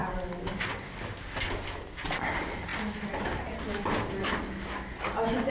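Footsteps knocking and scuffing on a rock floor at an irregular walking pace, with people's voices talking underneath.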